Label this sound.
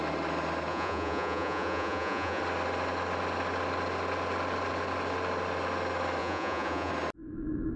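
car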